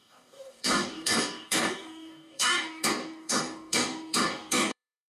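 Hammer knocking out the cut segments of a home-made steel railway wheel's flange to flare it: about nine sharp metallic blows, each ringing briefly, cutting off suddenly about five seconds in.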